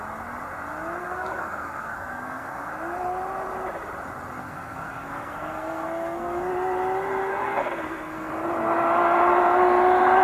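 Turbocharged Volkswagen VR6 engine accelerating hard through the gears as the car approaches. The pitch climbs, then drops back at each of about four upshifts, and the sound grows louder near the end.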